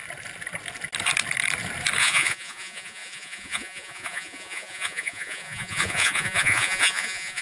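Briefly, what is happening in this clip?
Scuba regulator breathing heard underwater.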